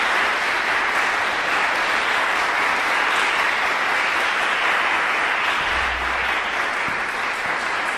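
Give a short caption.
Audience applauding.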